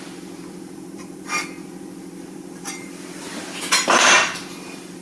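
Welded steel joystick bracket clinking as it is handled, then clanking loudly onto the workbench about three and a half seconds in, over a steady low hum.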